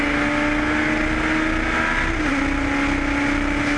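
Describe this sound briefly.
Lotus 91 Formula One car's Cosworth DFV V8 heard onboard at racing speed. Its note falls in long sweeps as the car slows for corners and climbs again under acceleration, with quick gear changes breaking the pitch several times.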